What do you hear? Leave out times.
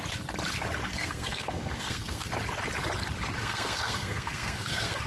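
Footsteps wading through shallow water, sloshing and splashing unevenly, with wind on the microphone.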